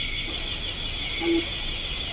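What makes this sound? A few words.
insects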